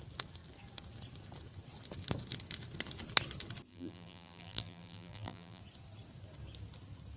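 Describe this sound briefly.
Dry-twig campfire crackling, with sharp irregular snaps and pops over a steady high hiss.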